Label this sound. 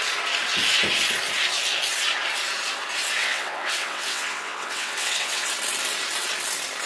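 spray foam can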